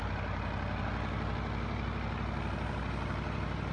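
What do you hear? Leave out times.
Heavy engine running steadily.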